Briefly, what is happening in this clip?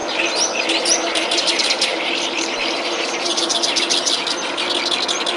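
Oriental reed warbler singing: a run of rapid repeated notes that goes on almost without a pause.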